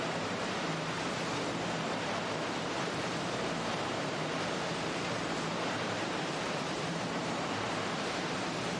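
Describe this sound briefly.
Steady, loud mechanical din of a running Tyrannosaurus waste-shredding line, with shredders, conveyors and air ducting all running together. A steady low hum runs under an even wash of noise.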